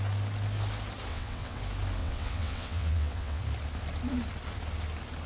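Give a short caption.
Wind buffeting the microphone with a low, gusting rumble, over a steady hiss of rain.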